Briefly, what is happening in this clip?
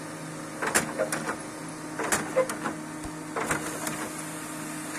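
HP LaserJet Pro MFP M127fw laser printer, with a freshly replaced rubber pickup roller, running a test print.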